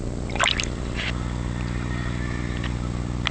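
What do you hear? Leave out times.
Muffled underwater ambience picked up by a submerged action camera: a steady low hum with a faint constant high whine and scattered small clicks.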